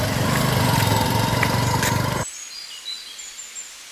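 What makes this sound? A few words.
motorcycle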